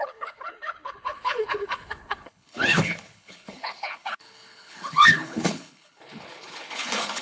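A person laughing in a quick run of short bursts, then two short, loud cries about three and five seconds in, the second the loudest; a steady noisy hiss fills the last second or so.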